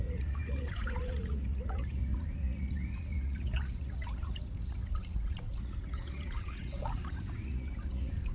Chastre, Belgique - Orne river
A plane, a train going to Namur and a quiet river called Orne.